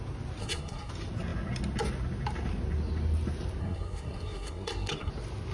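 Wooden chopsticks tapping and scraping against a nonstick frying pan as they push an absorbent sheet through the oil, about five sharp clicks over a low steady hum.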